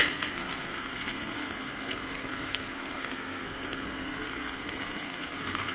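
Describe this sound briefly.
Clear plastic oven bag crinkling and rustling as hands gather and twist its neck closed.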